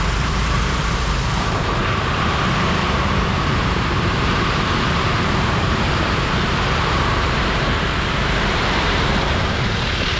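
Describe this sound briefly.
Steady road and engine rumble of a vehicle driving in traffic.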